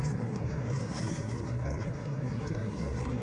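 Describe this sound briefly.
Steady low rumble of engine and road noise heard from inside a moving vehicle's cabin.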